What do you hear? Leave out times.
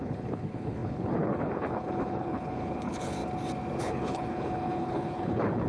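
A fishing boat's engine running steadily with a constant hum, mixed with wind noise on the microphone.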